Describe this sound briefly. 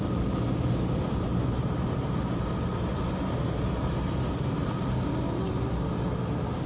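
Steady rumble of a vehicle driving.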